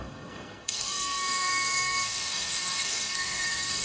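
TACKlife TJS02A barrel-grip jigsaw starting about a second in and running steadily with a high motor whine, its blade cutting into a pine board with the pendulum action set to zero.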